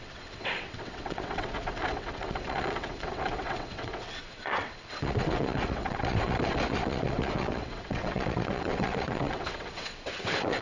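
Hands pressing and packing loose black moulding sand into a casting flask: a dense run of gritty crackling and rustling, loudest in the middle. Near the end, a brief high beep.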